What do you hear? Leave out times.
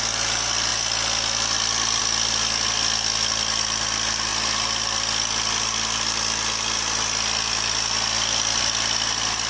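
Massey Ferguson 240 tractor's three-cylinder diesel engine hauling a heavily loaded sugarcane trolley.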